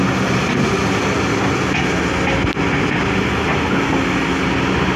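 Diesel engine of a Kobelco crawler excavator running steadily as it digs earth, with a few short knocks and clatters from the bucket and soil, the sharpest a little before the middle.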